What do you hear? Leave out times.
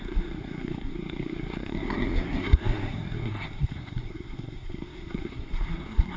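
Dirt bike engine revving up and down as it is ridden, the pitch repeatedly climbing and dropping with throttle and gear changes.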